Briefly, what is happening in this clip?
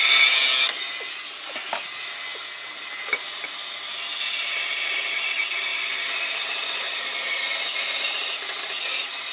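Bandsaw blade cutting lengthwise through a thick block of walnut, a steady sawing noise.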